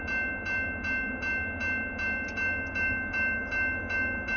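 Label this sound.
crossing bell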